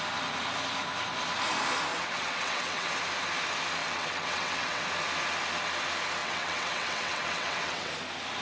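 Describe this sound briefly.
Combine harvester diesel engines running steadily.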